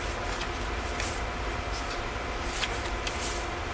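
A few faint paper rustles and light taps as the pages of a printed book are turned and handled, over a steady low room hum.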